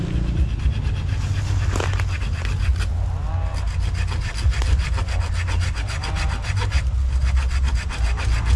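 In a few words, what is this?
saw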